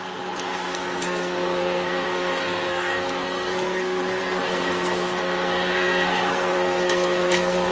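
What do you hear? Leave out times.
Upright vacuum cleaner running with a steady motor hum as it is pushed over carpet, growing slowly louder.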